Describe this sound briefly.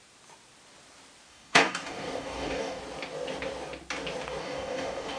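A few faint ticks.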